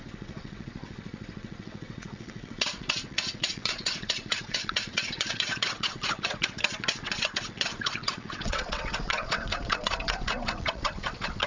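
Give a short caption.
Eggs being beaten in a stainless steel bowl.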